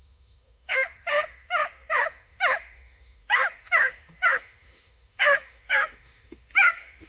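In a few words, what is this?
dog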